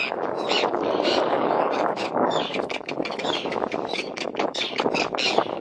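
Hooked seabird giving repeated short, harsh distress calls, about one or two a second, over a steady rushing background.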